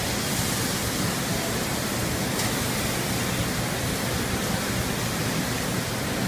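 Steady, even hiss of restaurant kitchen background noise, with one faint click about two and a half seconds in.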